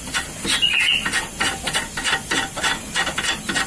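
Light, irregular metallic clicks and ticks as a nut is run down by hand onto the threaded stud of a car's stabilizer (sway-bar) link, with a short high chirp about a second in.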